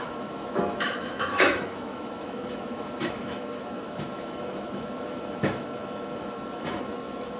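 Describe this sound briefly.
A few light knocks and clicks of steel being handled.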